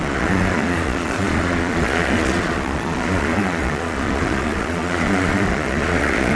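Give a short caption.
Motorcycles riding laps inside a steel-mesh globe of death, their engines revving continuously with a wavering, rising and falling pitch.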